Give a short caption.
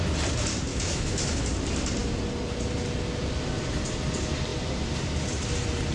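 Interior of a 2020 Gillig BRT 40-foot transit bus under way.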